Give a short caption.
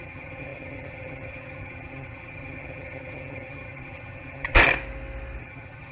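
Steady electrical hum with a thin steady tone, from bench equipment.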